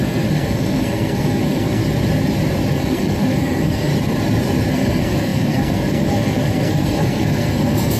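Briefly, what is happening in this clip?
Chicken sinigang broth boiling hard in an uncovered wok, a steady bubbling rumble.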